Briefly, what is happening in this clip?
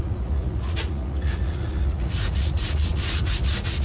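Rubbing on the flat bottom of a wooden duck decoy body with a paper towel, spreading glue before the keel is fitted. A few separate strokes.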